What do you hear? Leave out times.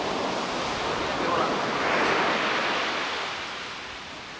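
Ocean surf breaking over rocks and washing in, a steady rushing hiss that swells and fades as each set of waves comes in.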